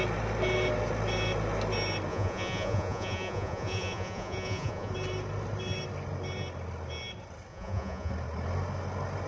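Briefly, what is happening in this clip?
TATA backhoe loader's diesel engine running steadily under load while working earth with its front bucket.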